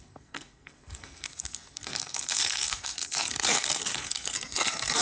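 Foil wrapper of a Topps Chrome baseball card pack crinkling as it is torn open. The crinkling is faint at first and gets much louder from about two seconds in, in a dense run of rustles.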